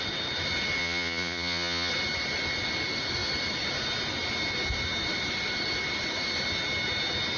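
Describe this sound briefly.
Jet airliner's engines running.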